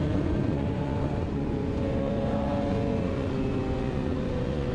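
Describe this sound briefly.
BMW S1000RR's inline-four engine running at riding revs under a rush of wind, its pitch rising and falling gently with the throttle.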